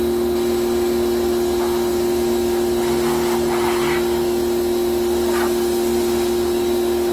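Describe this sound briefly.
Electric pressure washer running steadily, its motor and pump whining, with the spray hissing against a car's underbody.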